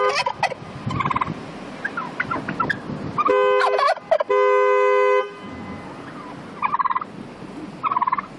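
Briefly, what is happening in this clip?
A male wild turkey gobbling again and again at close range. A car horn toots several times early on.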